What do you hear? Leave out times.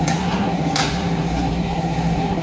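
A machine running steadily in the workshop, a constant-pitched mechanical drone, with a few light metallic clicks from the exhaust pipe being handled.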